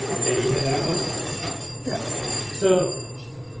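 Antique telephone bell ringing, rung from the switchboard, for about two seconds before it stops; the ring is weaker than it should be.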